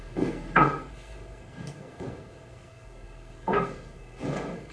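Wooden boards knocking against each other and the tabletop as they are laid in place and positioned: about half a dozen separate knocks, the loudest about a second in.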